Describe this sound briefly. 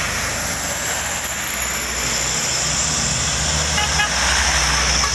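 Heavy vehicles and motorbikes drive past one after another, engines running and growing louder as each one passes.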